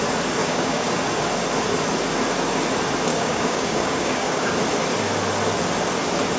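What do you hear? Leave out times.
TIG welding stainless steel: a steady, even hiss with no crackle or buzz while the arc burns and filler rod is fed into the pool.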